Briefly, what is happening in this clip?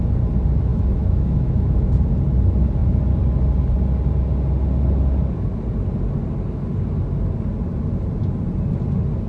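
A car being driven, a steady low rumble of engine and road noise.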